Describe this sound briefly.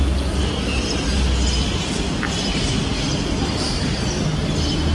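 Outdoor background sound: a steady low rumble with scattered short bird chirps.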